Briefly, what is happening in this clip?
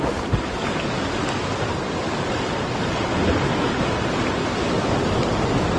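Sea surf breaking and washing against shoreline rocks, swelling and easing in loudness, with wind noise on the microphone.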